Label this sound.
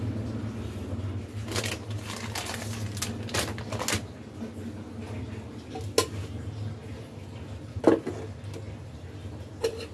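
pots and pans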